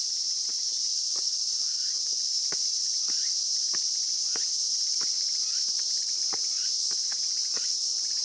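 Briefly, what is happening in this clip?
A steady, high-pitched chorus of summer insects.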